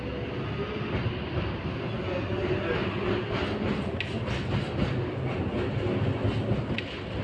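LVS-86K tram running along the track, its wheels rumbling and clicking on the rails, heard through an open window. A few sharper clicks stand out in the second half.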